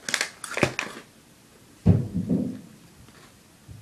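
Crinkling plastic candy wrapper handled for about a second, then a single thump about two seconds in as the package is set down on the table.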